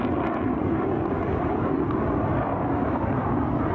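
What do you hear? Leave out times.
Steady, loud jet noise from a HAL Tejas fighter's GE F404 turbofan during an aerobatic pass.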